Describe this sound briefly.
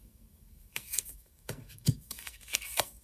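Tarot cards being drawn from the deck and laid down on a board, one by one: irregular light taps, flicks and papery slides of card stock, with a few sharper snaps as cards are set down.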